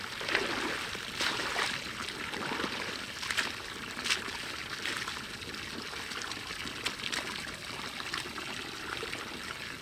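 Water pouring from a garden hose into a muddy, water-filled pit, with irregular splashes and squelches as the wet mud is stirred with a long bar and waded through.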